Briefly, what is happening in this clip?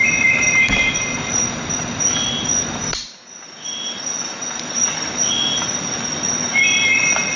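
Insects chirping: short high chirps in little clusters.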